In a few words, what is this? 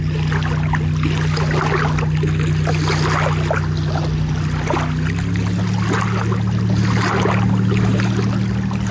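waves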